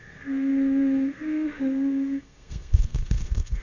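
A woman softly humming a slow lullaby-like tune, about four held notes. Near the end the humming stops and hands brush and tap against the condenser microphone, giving irregular low thumps and rustles.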